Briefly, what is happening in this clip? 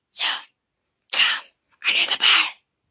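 A person whispering, four short breathy phrases in quick succession.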